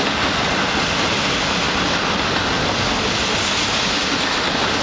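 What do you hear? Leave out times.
Freight train of container-carrying well cars and flatcars rolling steadily past a level crossing, its wheels running on the rails, with a steady ringing tone from the active crossing signals.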